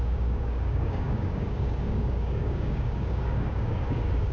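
NX400 motor cruiser underway: a steady low engine rumble with water rushing along the hull and wind noise on the microphone.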